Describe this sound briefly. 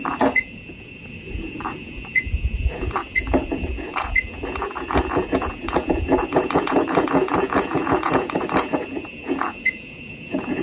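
A plastic IKEA KLOCKIS cube clock handled and turned in the fingers: scattered light clicks and taps.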